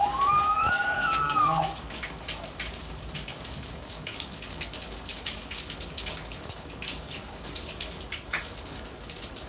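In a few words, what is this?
elk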